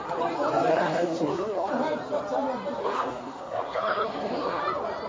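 Several people's voices talking and calling over one another, overlapping so that no words stand out.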